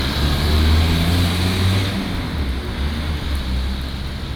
Small village, Rain, Traffic Sound